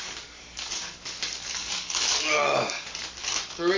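A foil snack bag of Doritos Sriracha chips crinkling and rustling as it is handled and opened.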